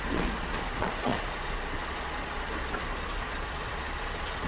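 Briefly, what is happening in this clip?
Mercedes-Benz car engine idling steadily, with no abnormal noise, after a mechanic lubricated it; the rubber drive belt is said to be worn.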